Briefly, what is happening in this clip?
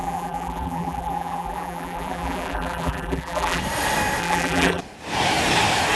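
Electric passenger trains running through a station at speed, in a string of separate passes: each swells as the train approaches and passes, with steady tones over the rail rumble, and the sound breaks off suddenly several times between passes.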